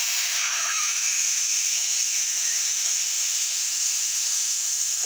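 Wet garlic, chili, turmeric and salt paste sizzling in hot oil in an iron karahi, a loud, steady hiss.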